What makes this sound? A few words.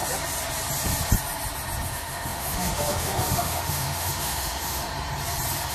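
ambient noise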